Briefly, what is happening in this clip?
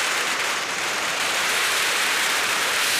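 Loud, steady rush of airflow buffeting the microphone of a camera mounted on a DG-100 sailplane in gliding flight, with no engine.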